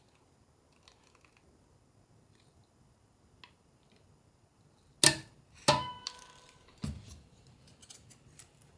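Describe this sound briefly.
Sparse handling noises: light taps and knocks as a dark board and a foam cutter are picked up, turned and set down on a cutting mat.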